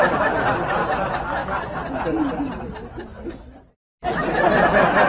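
Many people chuckling and chattering at once. It cuts out briefly about four seconds in, then starts again.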